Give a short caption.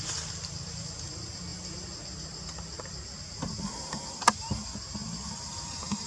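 Steady high-pitched insect chorus droning in the forest, with a low rumble underneath.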